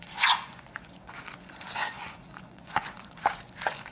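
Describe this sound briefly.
Metal spoon mixing chopped kimchi, flour and water into a batter in a stainless steel bowl, with irregular scrapes and clinks against the bowl.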